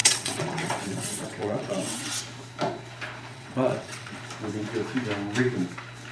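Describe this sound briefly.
Scattered sharp knocks and clatters of objects being handled at a table.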